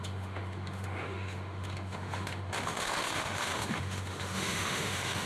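A foil snack bag of Smartfood popcorn crinkling and crackling as it is handled in the hands, louder in the second half.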